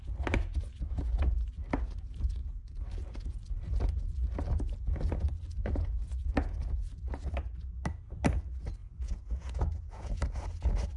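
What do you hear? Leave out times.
Irregular clicks and knocks of hand tools and parts being handled while unbolting an ATV's gas tank and body cover, over a low steady rumble.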